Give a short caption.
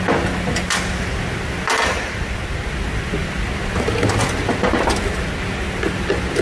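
Sharp knocks and clanks of objects being handled.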